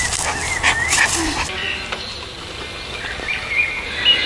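A dog snuffling and panting at close range, with a few faint, thin, high calls over it.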